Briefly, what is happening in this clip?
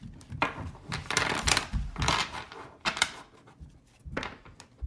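Tarot deck being riffle-shuffled by hand.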